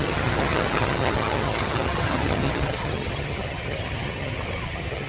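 Small ocean waves washing up onto a sandy beach: a steady rush of surf.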